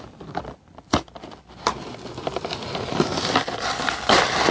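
Fingerboard toy packaging being torn open by hand: a couple of sharp clicks, then crinkling and tearing that grows louder in the second half.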